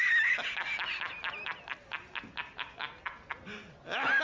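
A man laughing hard: a high-pitched shriek of laughter, then a run of quick rhythmic 'ha' pulses, about five a second, that fade away, and a second loud high burst of laughter near the end.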